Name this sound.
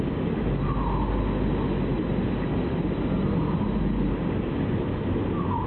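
processed noise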